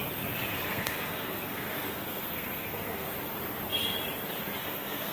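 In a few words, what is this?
room noise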